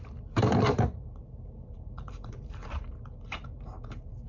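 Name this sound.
mousse can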